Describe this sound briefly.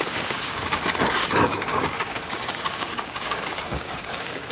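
Goats eating pumpkin seeds off a board right at the microphone: crunching and nibbling, with many small clicks of lips and muzzles on the wood.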